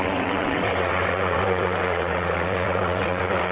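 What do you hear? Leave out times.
Westland Wessex rescue helicopter hovering low overhead.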